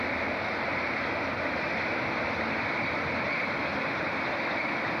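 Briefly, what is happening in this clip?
Diesel locomotive, a Class 37, passing with a train of hopper wagons: a steady, even rumble of engine and wheel noise with no clear beat.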